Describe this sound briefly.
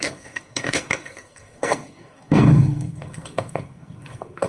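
Silicone spatula stirring mashed banana in a glass mixing bowl: irregular scrapes, clicks and knocks against the glass.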